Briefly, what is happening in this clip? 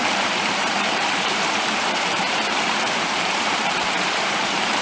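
A small creek running and splashing over rocks in a little cascade, a steady rushing water sound.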